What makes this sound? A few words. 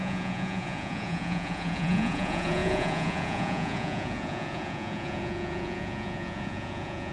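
tractor engine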